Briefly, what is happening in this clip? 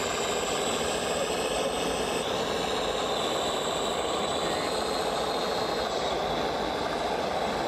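Electric motors and gearboxes of radio-controlled model trucks and construction machines whining over a steady, dense mechanical din.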